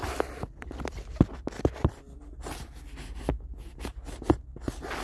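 Hands working in a car's plastic dash trim and cabin filter housing: scattered clicks and knocks of plastic, with a few short bursts of rustling and scraping.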